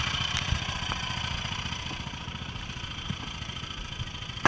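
Small engine of a Cambodian bamboo train (norry) idling with a steady low pulsing, growing a little fainter about two seconds in. A single sharp knock near the end.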